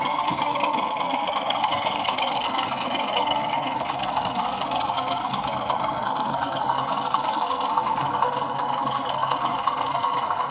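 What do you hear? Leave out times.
OO gauge Class 33 model's DCC sound decoder playing a Sulzer eight-cylinder diesel engine running as the locomotive moves, through the model's small speaker.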